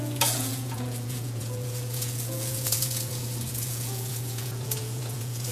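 Omelette sizzling in oil on a hot tawa, a steady frying hiss, with a few brief scrapes of the spatula against the pan as the omelette is folded over.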